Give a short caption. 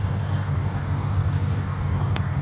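A steady low rumble dominates, under the faint, distant sound of an electric ducted-fan model jet on its landing approach.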